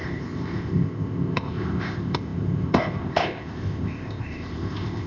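Metal spoon stirring cooked instant noodles in a glass bowl, clinking against the glass several times between about one and three seconds in, over a steady low hum.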